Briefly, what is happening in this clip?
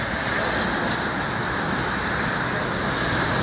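Steady outdoor noise of wind on the microphone and distant road traffic, with no distinct events.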